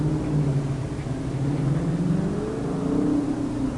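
Dodge Challenger R/T's 5.7-litre Hemi V8 through a Flowmaster Super 44 exhaust, accelerating hard as it approaches from far down the road, its engine note rising steadily in pitch.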